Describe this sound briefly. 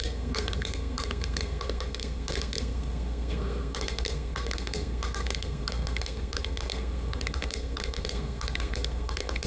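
Fingers tapping and scratching on a small hand-held object held right against the microphone: a dense, irregular run of crisp clicks and scratches.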